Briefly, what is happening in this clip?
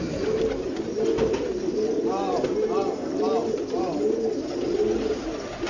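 A group of fancy domestic pigeons cooing on and on, many low coos overlapping and growing louder.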